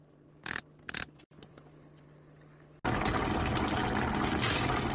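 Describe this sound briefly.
Korean army stew (budae-jjigae) cooking in a pan: light clicks and clinks of a spoon and ladle as seasoning goes in and is stirred.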